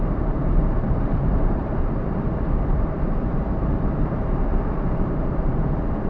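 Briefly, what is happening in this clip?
Car driving along a road: steady engine and tyre noise, strongest at the low end, without a break or change.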